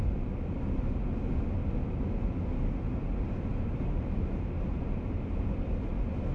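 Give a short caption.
Car cruising at steady highway speed: a steady low rumble of tyre and engine noise that holds level without changes.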